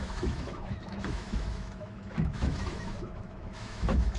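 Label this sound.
boat ambience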